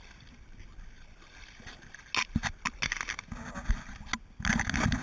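Twigs and leaves of overhanging riverside bush brushing and scraping across a camera on an inner tube: a run of close crackles and knocks starting about two seconds in, thickest near the end, over faint water.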